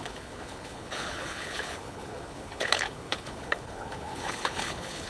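Camp gear being handled: a hatchet taken from a backpack and handled in a canvas cloth, giving scattered sharp clicks and knocks and two short fabric rustles.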